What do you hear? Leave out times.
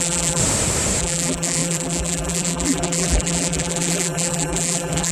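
Heavy ocean surf breaking over rocks and washing up a sandy beach.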